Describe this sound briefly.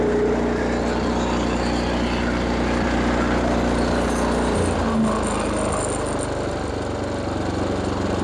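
Briggs & Stratton 1450 Series 305 cc snowblower engine running steadily on its newly fitted replacement carburetor.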